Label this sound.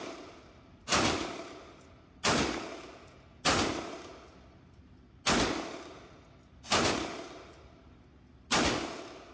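pistol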